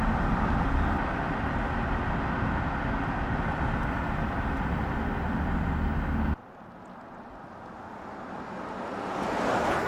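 Steady rumble of tyre and wind noise from a car driving at speed, cut off abruptly about six and a half seconds in. Then the Mercedes EQS SUV, an electric car with no engine note, passes by: its tyre noise swells to a peak about nine and a half seconds in and fades away.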